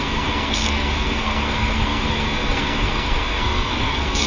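Steady low background hum, with two brief, faint high scrapes about a second in and near the end as a rear brake caliper is handled and its guide pins pushed in.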